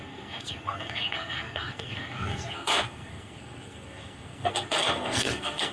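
Hushed background voices with a few sharp clicks: one about three seconds in and a quick cluster near five seconds.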